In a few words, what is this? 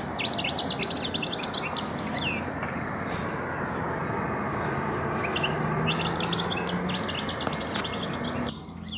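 birds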